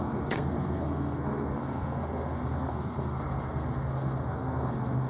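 Steady background noise: an even high hiss over a low hum, with a single sharp click under half a second in.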